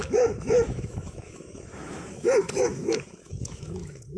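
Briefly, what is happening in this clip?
A dog barking.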